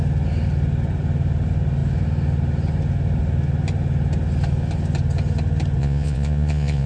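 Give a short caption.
A semi truck's diesel engine idling with a steady low drone, heard inside the cab, with light clicks and scrapes of a wire whisk working mashed potatoes in a foil pan.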